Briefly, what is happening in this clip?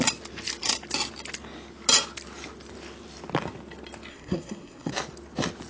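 Close-miked sounds of eating rice and curry by hand: fingers mixing and scooping rice on plates, with many scattered clicks and taps, and chewing and mouth sounds. A faint steady hum sits beneath.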